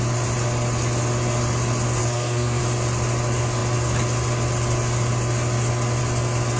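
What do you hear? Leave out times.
Steady low hum and even hiss of a workshop room, with a few faint clicks of small carburetor parts being handled.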